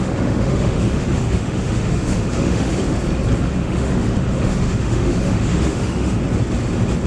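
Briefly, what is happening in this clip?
Tram running along its track, heard from on board: a steady, loud rumble of wheels on rails.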